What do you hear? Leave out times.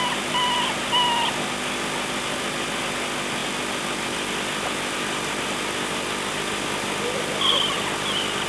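Birds calling in short chirping phrases.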